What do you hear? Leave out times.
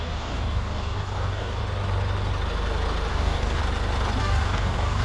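1932 Ford Model B's four-cylinder engine idling steadily while it warms up after a cold start.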